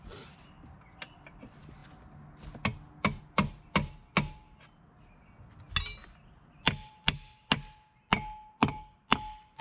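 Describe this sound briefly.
Hammer striking metal parts of a skid steer's track undercarriage.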